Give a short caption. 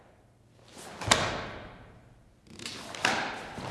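Karate gi swishing and cracking sharply with each of four techniques in a kata, each crack trailing off in the echo of a large hall.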